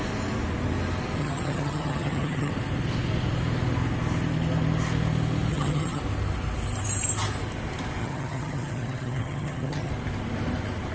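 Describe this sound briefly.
Construction-site machinery.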